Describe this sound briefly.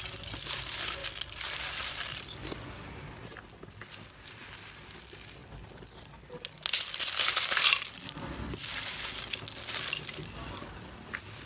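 Dry, brittle flakes of roasted multani mitti (fuller's earth clay) being stirred and dropped back onto a heap of flakes, clinking and rattling against each other.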